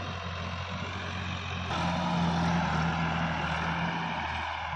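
Sonalika DI 750 RX tractor's diesel engine running steadily as it hauls a trailer loaded with soil past. It gets louder a little over one and a half seconds in as the tractor comes closest, then eases off toward the end.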